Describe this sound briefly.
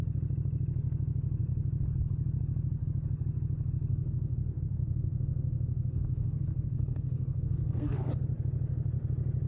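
Yamaha MT-07's 689 cc parallel-twin engine idling steadily.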